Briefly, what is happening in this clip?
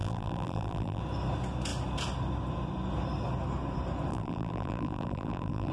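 Dubai Metro train running along the track, heard from inside the car: a steady low rumble with a faint steady hum.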